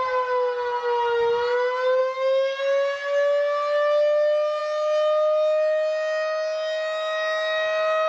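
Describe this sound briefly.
Federal Signal 2001-DC rotating electromechanical siren sounding the attack signal.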